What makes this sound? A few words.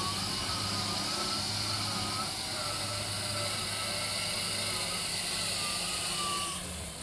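wheel loader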